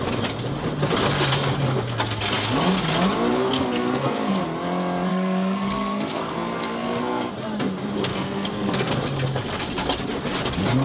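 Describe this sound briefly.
Volvo 940 rally car's engine heard from inside the cabin, revving hard through the gears: the pitch climbs again and again and drops quickly at each upshift of the sequential gearbox. Repeated knocks and clatters come from the car running over the rough gravel road.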